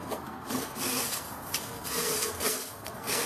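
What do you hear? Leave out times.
Labrador puppy pushing a stainless-steel dog bowl around with her nose, the bowl scraping and clattering irregularly over loose gravel-like ground.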